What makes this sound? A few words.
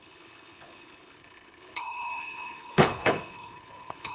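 bell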